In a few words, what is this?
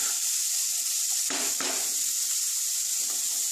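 frying food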